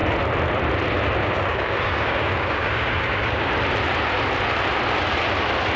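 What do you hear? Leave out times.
Airbus A380's four Rolls-Royce Trent 900 turbofans at high thrust for takeoff: a loud jet roar with a deep rumble that slowly fades as the aircraft moves off.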